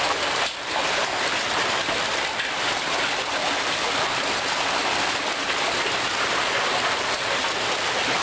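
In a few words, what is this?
stream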